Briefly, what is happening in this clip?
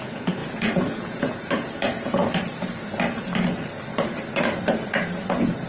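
Chopped tomatoes cooking down in a metal pot on the stove.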